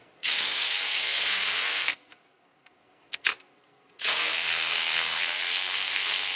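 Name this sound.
power ratchet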